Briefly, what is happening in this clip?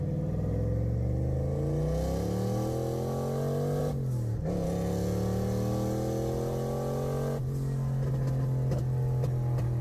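Turbocharged 5.0-litre (302) V8 of a 1986 Ford Mustang accelerating hard, heard from inside the cabin.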